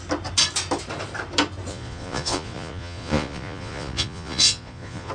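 Scattered metallic clicks and knocks of a steel T-handle wrench turning a bolt, with the plastic side panel of a motorcycle being worked loose, over a low steady hum. A few knocks stand out, about half a second in and near the end.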